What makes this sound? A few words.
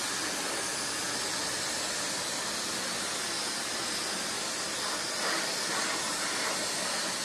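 pet dryer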